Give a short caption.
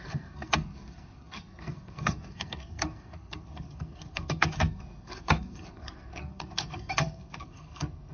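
A long steel pry bar working against a rusty rear drum brake assembly: irregular metallic clicks, knocks and scrapes as a part is levered and worked out of the backing plate.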